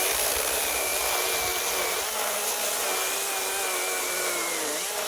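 Wild Badger Power 40V cordless chainsaw with a 16-inch bar cutting down through a thick pine log: a steady electric motor whine with the chain rasping through the wood. The pitch sags briefly about five seconds in, then recovers.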